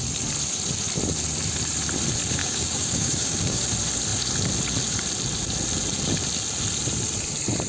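Flour-coated whole fish frying in hot oil in a cast-iron kazan: a steady sizzle with dense crackling of the bubbling oil.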